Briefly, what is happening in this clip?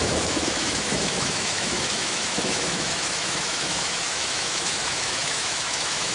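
Heavy rain falling steadily on a wet paved road, a dense even hiss.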